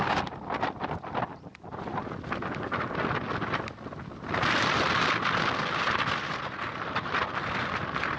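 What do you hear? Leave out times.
Wind buffeting the microphone in uneven gusts.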